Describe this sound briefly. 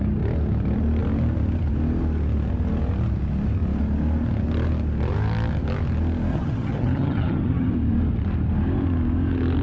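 ATV engine running under load on a rough trail, a constant low rumble whose pitch rises and falls with the throttle.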